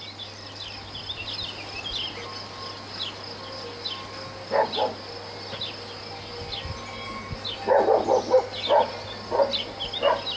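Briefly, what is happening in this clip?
Dogs barking in short bursts.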